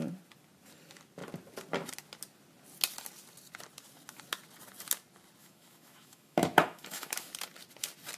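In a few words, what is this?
cellophane bag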